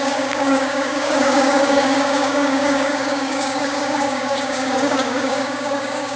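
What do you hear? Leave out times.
Honeybees buzzing as they forage on open pitaya (dragon fruit) flowers.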